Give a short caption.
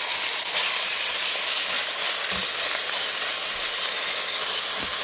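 Chicken pieces sautéing with garlic, onion and ginger in a stainless steel pot: a steady sizzle, with a few faint clicks.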